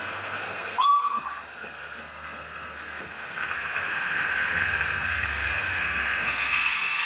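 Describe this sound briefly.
Steam locomotive sounds accompanying a model train.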